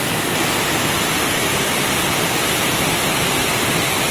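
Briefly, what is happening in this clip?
Reservoir water pouring over a dam's overflowing stepped spillway, a steady loud rush.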